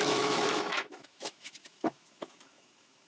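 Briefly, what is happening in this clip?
Small low-power drill press running, drilling out the centre holes of plywood circles with a 10 mm twist bit.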